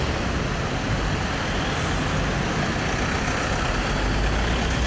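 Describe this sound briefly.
Road traffic: cars, vans and city buses moving slowly past, their engines a steady low rumble.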